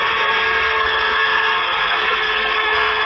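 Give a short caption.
Cordless drill spinning the input shaft of a Cub Cadet hydrostatic transmission, its motor and gear whine sliding slowly down in pitch as the drill battery runs down.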